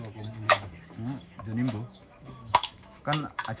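Small plastic zip-lock bags of tablet blister packs being handled on a table: crinkling with a few sharp clicks.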